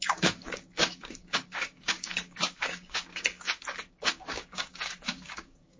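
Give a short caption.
Close-miked eating of cold naengmyeon.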